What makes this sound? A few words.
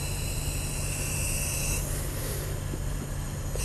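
breath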